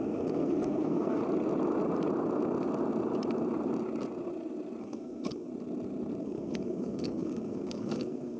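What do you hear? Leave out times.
Steady rushing road noise of a bicycle in motion.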